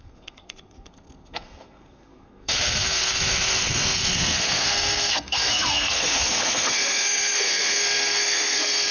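Cordless drill boring an auger bit into a solid wood timber. Light handling clicks come first, then the drill runs steadily from about two and a half seconds in, with a brief stop midway, and cuts off shortly before the end.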